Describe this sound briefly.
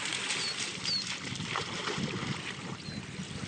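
Water sloshing with light splashes as a boxer dog wades and paddles through calm shallow water near the shore, with scattered small splashes.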